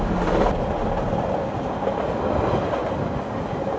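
Steady noise of a train running along the tracks, used as the background sound of the carriage.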